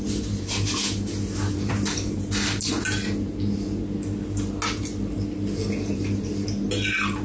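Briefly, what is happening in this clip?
Metal fork clinking and scraping against a plate as pasta is picked up, in scattered short clicks.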